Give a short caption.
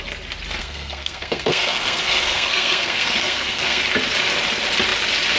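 Eggplant pieces sizzling in oil in a frying pan while being stirred with a wooden spatula.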